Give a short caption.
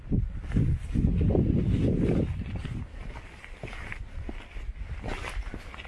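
Footsteps on a stone-pitched fell path.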